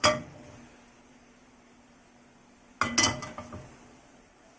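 Kitchen utensils and cookware clinking: a sharp metallic clink about a quarter second in, then a cluster of clinks and knocks with a brief ring around three seconds in, over a faint steady background hiss.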